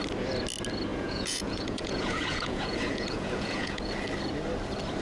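Spinning reel being cranked to play a hooked pike: a faint steady whir with a thin high ticking tone, and two short hissy bursts in the first two seconds.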